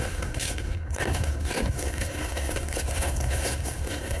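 Bubble wrap packaging crinkling and rustling as it is handled and opened, with scattered sharp crackles.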